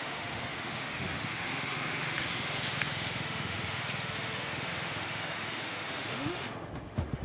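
Steady rushing noise of a flooded river flowing past a breached bund, mixed with wind rumbling on the microphone. Near the end the hiss drops away suddenly and a few low thumps of wind buffeting the microphone follow.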